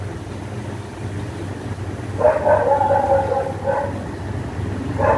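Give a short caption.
An animal whining in the background.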